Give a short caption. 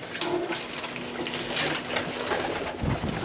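Racing pigeons cooing in a small loft, amid scattered sharp clicks.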